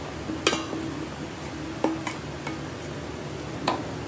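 A metal bowl and a ladle clink and knock against a cooking pan as chopped king oyster mushrooms are scraped out of the bowl into the broth: about five light, scattered clinks.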